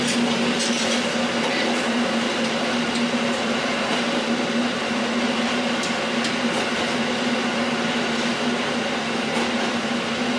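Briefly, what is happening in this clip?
KiHa 11 diesel railcar under way, heard from inside.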